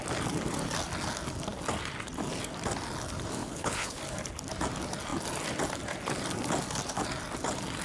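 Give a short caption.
Freeline skate wheels rolling over rough asphalt: a steady gritty rumble broken by frequent small clicks and scuffs as the skates turn and pivot.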